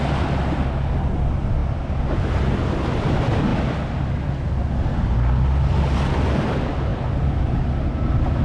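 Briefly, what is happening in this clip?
Small waves washing up and breaking on a sandy shore.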